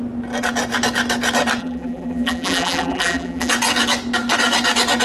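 Hand file rasping back and forth on the steel blade of a whirligig, scraping its copper-coloured paint coating down to bare metal for welding. Quick strokes come in runs, with a short pause about one and a half seconds in.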